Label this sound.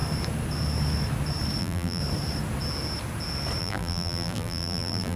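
insect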